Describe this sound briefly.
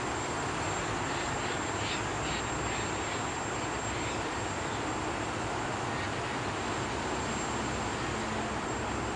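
Steady highway traffic noise from vehicles going by on the open lanes.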